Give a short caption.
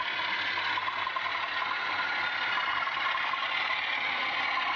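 Model train running on the layout: a pair of model Class 37 diesel locomotives hauling coaches, with a steady, continuous rattle and clatter of wheels and motors on the track.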